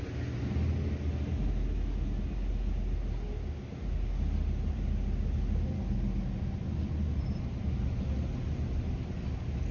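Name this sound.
pickup truck exhaust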